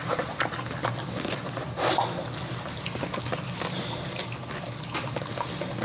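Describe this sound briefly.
Two-week-old Boxer puppies playing, giving scattered short squeaks and whimpers.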